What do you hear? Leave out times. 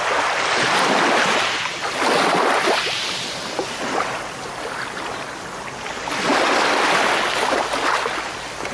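Ocean waves surging and washing back in four swells, fading out to silence.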